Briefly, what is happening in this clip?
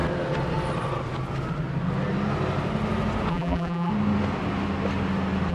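City street traffic: a low rumble of vehicles going by, one of them rising and falling in pitch as it passes.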